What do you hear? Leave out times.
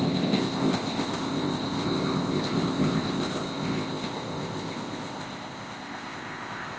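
DC Streetcar tram running along a street on its rails, the rumble swelling and easing as it passes.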